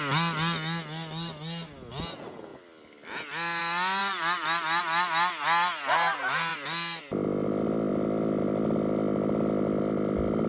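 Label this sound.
RC car engine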